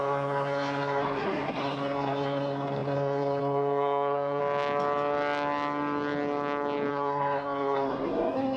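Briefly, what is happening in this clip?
Aerobatic biplane's piston engine and propeller droning overhead, one steady pitched drone whose pitch wavers slowly down and up as the plane manoeuvres.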